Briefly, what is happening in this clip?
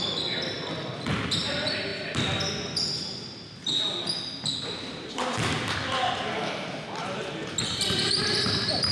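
A basketball being dribbled and bounced on a hardwood gym floor, with repeated short thuds and sneakers squeaking as players run the court, echoing in a large gymnasium.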